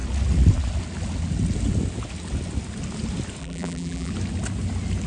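Seawater lapping and sloshing against shoreline rocks, over a steady low rumble, with a louder surge about half a second in.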